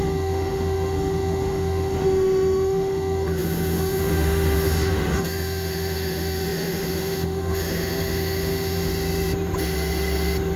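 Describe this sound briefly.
CNC lathe running: a steady whine from the spinning spindle over an even hiss.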